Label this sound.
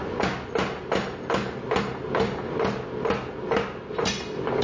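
power hammer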